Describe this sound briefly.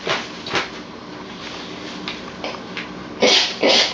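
Clothes iron being worked over paper under a pressing cloth on an ironing board: about a dozen short hissing swishes, some coming in quick runs of three or four.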